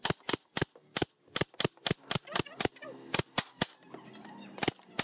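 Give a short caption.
A nail gun firing brads into wooden boards.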